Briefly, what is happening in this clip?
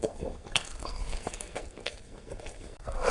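A person eating chicken, rice and curry by hand close to the microphone: irregular chewing and biting, with several louder bites standing out.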